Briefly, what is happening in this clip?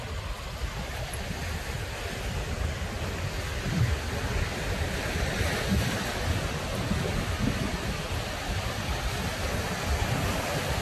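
Ocean surf washing onto a sandy beach, with wind buffeting the microphone in irregular low gusts.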